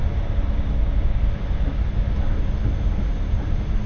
Neumünster, Deutschland - 6 minutes on a train
About 6 minutes of a rather quiet train ride until arriving in Neumünster and the quietness is over. Rumbling, creaking, squeaking, announcement of next stop, doors, new loud passengers.
Zoom H6 recorder x/y capsule
18 December, 10:42